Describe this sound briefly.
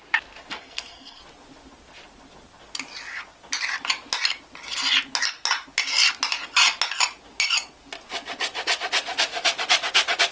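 A few light clicks.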